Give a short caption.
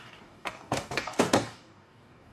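Metal transmission parts knocking and clattering as they are handled on a workbench.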